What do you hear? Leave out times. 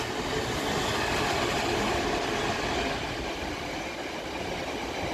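A train running through the station without stopping.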